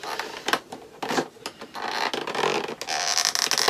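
Fingers scraping and prying at the cardboard of a small advent calendar door to free a stuck item: several bouts of scratching and rustling, ending in a sharp click near the end.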